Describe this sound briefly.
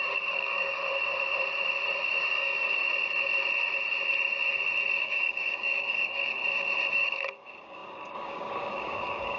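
Metal lathe running with a steady high whine as it spins the tapered bushing being made.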